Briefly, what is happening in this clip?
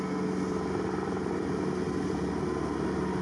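Small boat's outboard motor running steadily while it tows an oil fence, with wind rumbling on the microphone at times.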